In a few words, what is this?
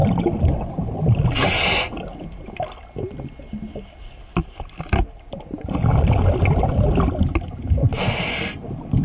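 diver breathing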